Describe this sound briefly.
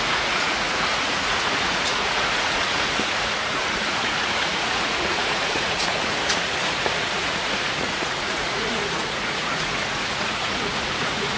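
Steady rush of a shallow river running over rocks and small rapids.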